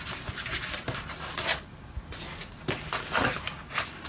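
Paper rustling, with scratches and a few small taps, as a paper envelope fold-out is handled and unfolded. There is a short lull about halfway.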